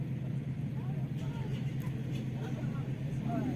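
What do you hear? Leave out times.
Offroad buggy's engine running steadily at idle.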